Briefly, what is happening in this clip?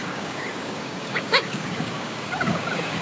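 Steady rush of a monsoon waterfall.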